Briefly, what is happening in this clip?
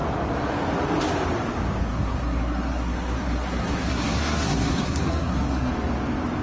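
Road traffic on a busy city avenue: a steady low rumble of buses and cars passing.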